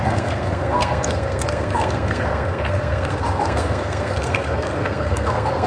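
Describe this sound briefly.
Kittens eating wet food from bowls.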